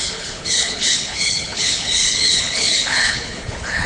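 Birds squawking over and over, short harsh calls about two a second, over a low outdoor rumble.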